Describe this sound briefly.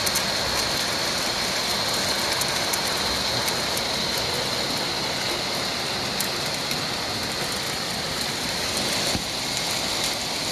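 Heavy rain mixed with hail pelting the street, cars and window ledge: a steady dense hiss full of fine ticks.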